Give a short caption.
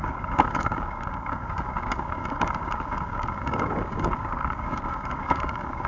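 Bicycle riding over wet cobblestones: a constant rattling and jolting over wind and tyre noise.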